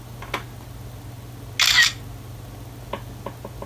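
iPhone camera shutter sound: one short double click about two seconds in, as a document page is photographed for scanning. A few faint ticks follow near the end.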